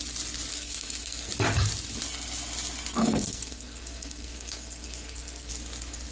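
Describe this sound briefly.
Tofu-and-ground-beef meatball patties frying in hot oil in a nonstick pan.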